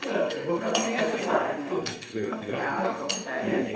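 Forks and knives clinking against plates during a meal, several sharp clinks spread through, over the murmur of table conversation.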